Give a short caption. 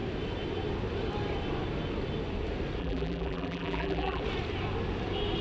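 Steady low hum of a running vehicle engine under a constant wash of heavy rain and running floodwater on a waterlogged road.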